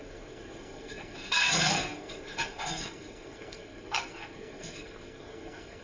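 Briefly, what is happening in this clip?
Irregular clinks and knocks of hard objects over a faint steady hum.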